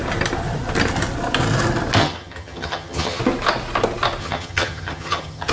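Sizzix Big Shot die-cutting machine being hand-cranked, its rollers pressing a brick wall embossing folder into cardstock. The embossing cardstock gives irregular clicks and crackles, with a sharper snap about two seconds in.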